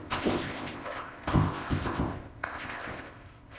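Long pieces of scrap metal tossed into a steel scrap bin, clattering and scraping against the metal already in it, with three crashes about a second apart.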